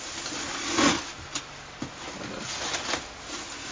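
Fingers scratching and picking at packing tape on a cardboard shipping box, with a louder rasp about a second in and a few light taps on the cardboard.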